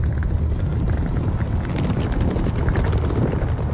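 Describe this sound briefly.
Wind buffeting the camera's microphone, a loud, steady low rumble, over faint outdoor background noise.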